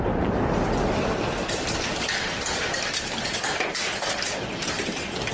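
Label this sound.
noise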